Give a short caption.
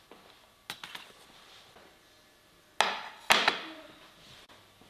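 Serving dishes, among them a heavy stone mortar, being set down and slid on a hard tabletop.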